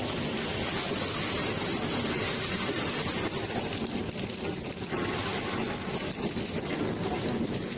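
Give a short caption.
Bottom-film flow-wrap packing machine running: a steady, dense mechanical rattle and clatter from its conveyor and sealing and cutting mechanism.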